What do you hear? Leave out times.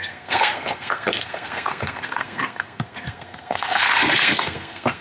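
A paper picture book being handled and its pages rustling: scattered small clicks and crackles.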